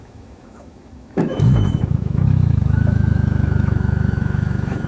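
Outboard motor starting about one and a half seconds in with a sudden loud catch, then running steadily at idle. From about three seconds in, a thin steady whine from the electric anchor winch runs under the engine as the winch keeps hauling the boat toward its anchor.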